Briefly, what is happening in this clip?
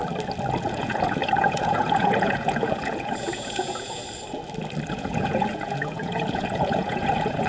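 Scuba diver's regulator breathing, heard through a GoPro's underwater housing.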